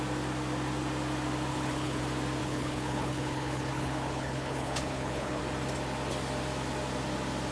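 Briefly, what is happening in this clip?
Hako Citymaster 600 sweeper's engine and litter-vacuum suction fan running as a steady hum, with a couple of brief faint clicks.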